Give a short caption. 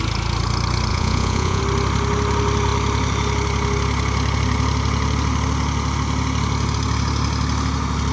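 Massey Ferguson 240 tractor's three-cylinder diesel engine running steadily as it drags a rear blade through loose soil.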